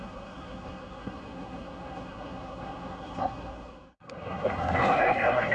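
A fire engine's engine runs with a steady low hum. About four seconds in, a cut brings a louder mix of several people's voices over the running engine.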